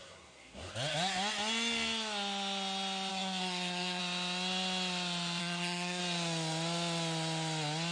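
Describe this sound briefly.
Stihl MS 261 two-stroke chainsaw cutting through logs at high revs, its pitch sagging a little and recovering under load.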